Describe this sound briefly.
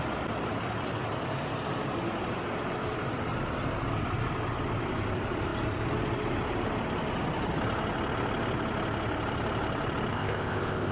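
Engine of a truck-mounted boom lift running steadily.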